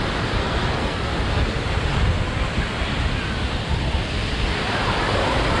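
Ocean surf washing onto a sandy beach, with wind gusting on the microphone as a low rumble.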